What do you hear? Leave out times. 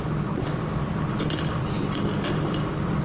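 Small plastic model-kit parts being picked up and set down on a cutting mat.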